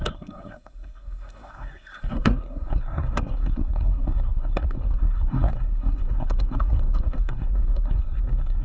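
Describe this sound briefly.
Mountain bike on a rough dirt trail, heard through a handlebar-mounted camera.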